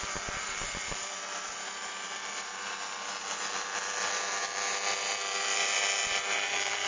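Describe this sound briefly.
Spindle moulder running with a steady machine hum as its cutter shapes wood.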